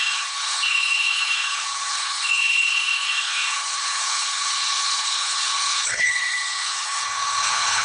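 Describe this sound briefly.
CNC milling machine's end mill cutting the blades of a metal turbine disk.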